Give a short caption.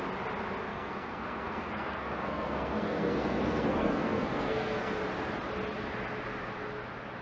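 Shinkansen bullet trains passing at speed.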